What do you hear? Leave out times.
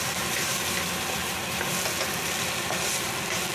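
Chopped onions sizzling as they fry in a wok, stirred and scraped with a wooden spatula, with a few sharp knocks of the spatula against the wok.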